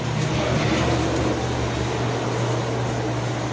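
An engine running steadily: a constant low hum under a wash of noise, a little louder about half a second in.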